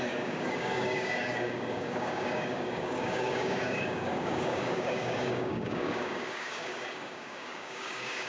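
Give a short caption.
Double-stack intermodal well cars of a long freight train rolling past, steel wheels clattering on the rails with steady squealing tones.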